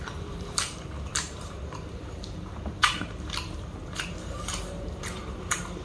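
Close-miked chewing of a mouthful of spicy chicken sisig: wet mouth clicks and smacks at an uneven pace, about one or two a second, the loudest about three seconds in.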